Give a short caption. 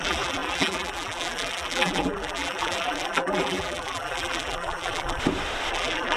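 Loose stone and gravel crunching and clattering under heavy earthmoving machinery, many small knocks and cracks over the low running of a diesel engine.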